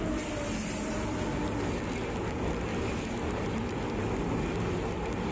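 An electric locomotive and the passenger coaches behind it passing at close range on a railway bridge: a loud, steady rumble and rush of wheels on rails.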